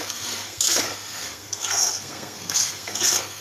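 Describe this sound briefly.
Spoon scraping and stirring through a thick vegetable-and-prawn curry in a kadai, about eight scraping strokes, over the steady hiss of the curry frying.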